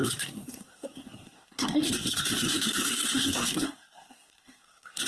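Table-mounted industrial single-needle lockstitch sewing machine stitching: a few short, stop-start bursts, then a steady run of about two seconds that stops, and a brief burst near the end.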